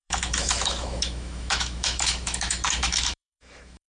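Typing on a computer keyboard: a quick, irregular run of faint key clicks over a low steady hum, stopping a little after three seconds in.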